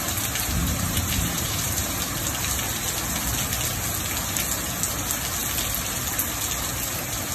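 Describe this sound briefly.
Steady rain falling on a wet porch and pavement.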